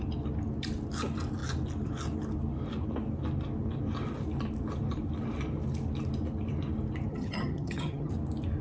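A person chewing barbecue fried chicken close to the microphone, with scattered short smacks and clicks of the mouth, over a steady low hum.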